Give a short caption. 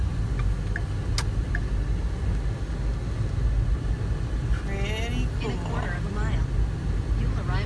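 Car driving, heard from inside the cabin.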